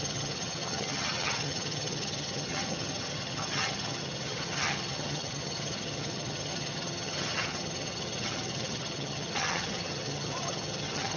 Zagreb, Varsavska street - destruction of a public pedestrian zone for private interest
borers, spades, voices of workers
City of Zagreb, Croatia, 25 July, 18:50